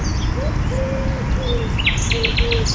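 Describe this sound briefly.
Birds chirping in short scattered bursts over a steady low outdoor background noise.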